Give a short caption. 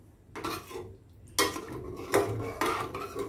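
Metal ladle clinking and scraping against a stainless steel pot as a pot of rasam is stirred.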